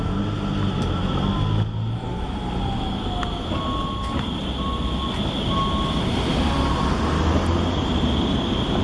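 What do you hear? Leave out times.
Street traffic.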